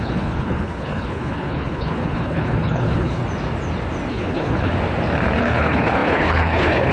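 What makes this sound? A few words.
traffic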